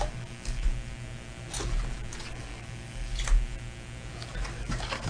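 Gloved hands handling a cardboard trading-card box and its foil packs: a few short rustles and scrapes, over a faint steady hum.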